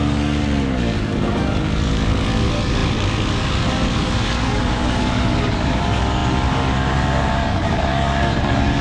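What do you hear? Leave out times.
Tomos moped's small two-stroke engine running under way.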